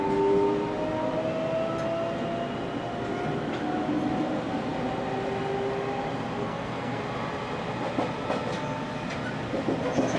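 Toshiba GTO-thyristor VVVF inverter and traction motors of a JR Kyushu 813 series 200 subseries electric train whining under power, several tones rising slowly in pitch as the train accelerates. Wheels click and clatter over the rails near the end.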